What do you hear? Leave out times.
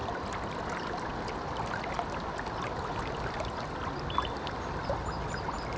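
River water rushing and lapping at the bank close to the microphone, a steady even wash with a few faint ticks.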